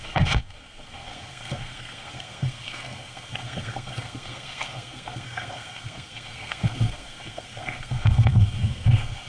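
Kayak on moving water: paddle strokes and water slapping the hull, with a sharp knock about half a second in and a run of louder knocks and splashes near the end.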